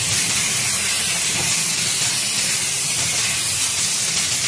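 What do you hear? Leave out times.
Raw ground beef and shredded ginger sizzling in a hot nonstick pan while being stirred with a wooden spatula: a loud, steady hiss.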